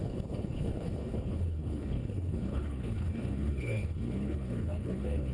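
Citroën Saxo VTS 16V's 1.6-litre sixteen-valve four-cylinder engine heard from on board, first running with heavy road and wind rumble, then from about two seconds in rising and falling in pitch over and over, about once a second, as the revs swing up and down at low speed.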